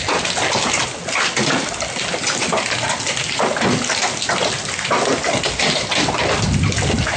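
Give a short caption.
Hail falling heavily: a dense, steady clatter of countless small hailstone impacts over a hiss.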